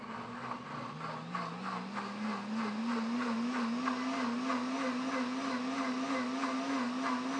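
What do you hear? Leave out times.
Pampered Chef Deluxe Cooking Blender running on custom blend at speed 6, puréeing soaked dried chilies in water.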